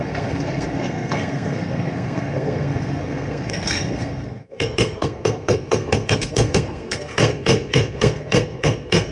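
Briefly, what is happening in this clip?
Electric forge blower running steadily with a low hum while a steel sickle blade heats in the coals.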